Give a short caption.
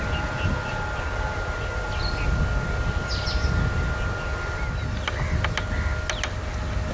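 Rural outdoor ambience: a low wind rumble and a faint steady whine.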